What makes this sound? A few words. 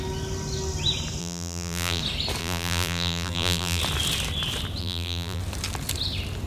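songbirds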